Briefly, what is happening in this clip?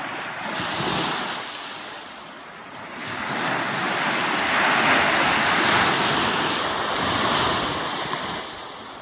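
Small sea waves breaking and washing up a sandy beach.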